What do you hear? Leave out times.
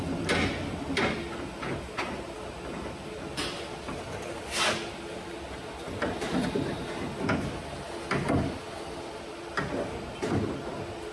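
Hands working inside a steel ute tailgate's latch mechanism.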